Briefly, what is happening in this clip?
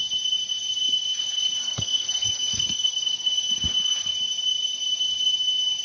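A steady, high-pitched chorus of insects, probably crickets, drones without a break. Faint clicks and rustles come at scattered moments as the bean vines are handled.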